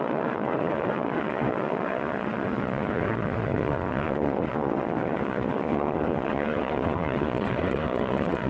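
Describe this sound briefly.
De Havilland Tiger Moth biplane's piston engine and propeller droning steadily in flight, with wind noise on the microphone.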